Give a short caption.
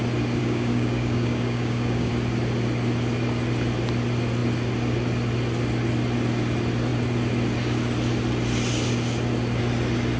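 Steady low hum of running aquarium equipment, such as pumps, with a faint hiss over it.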